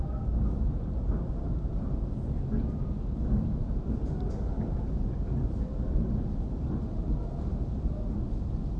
Místo v kopcích nad Zámkem Jezeří, kde jsou údajně rituální paleolotické kameny. Václav Cílek mluví o proměnách krajiny během cesty pro účastníky Na pomezí samoty